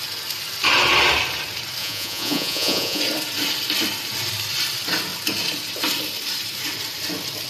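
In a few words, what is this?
stirring pan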